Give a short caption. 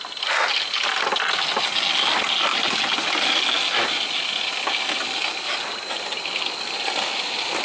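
Insects trilling steadily at one high pitch.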